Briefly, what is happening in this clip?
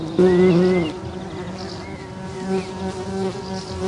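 Bumblebees buzzing in flight as they hover and fly close past the flowers. Their wing hum swells, bends in pitch and fades again on many close passes, over a steady background hum of other bees.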